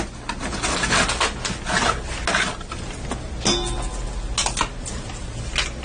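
A kitchen knife slicing raw chicken breasts on a metal sheet pan: irregular light clicks and taps as the blade meets the pan and the pieces are shifted around on it.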